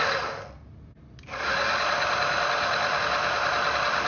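Electric skateboard dual motors spinning the wheels freely on the remote's throttle: a short whir that cuts off just under a second in, then from about a second and a half a steady whir at constant speed.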